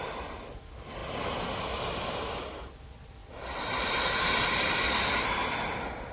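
A person breathing slowly and deeply while holding a yoga pose: about four long, soft breaths in and out, each lasting around two seconds, with short pauses between them.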